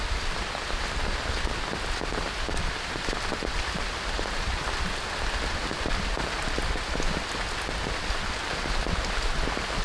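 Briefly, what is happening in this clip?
Heavy tropical rain falling on dense rainforest foliage and a wet dirt trail: a steady hiss with many sharp drop taps scattered through it.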